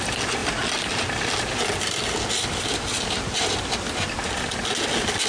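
Irregular light scratching and scuffing, a string of short scratches: a four-week-old Siamese kitten's claws and body against the carpet and wooden board as it clambers about.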